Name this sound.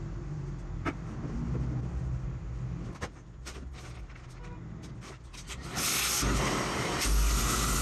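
vacuum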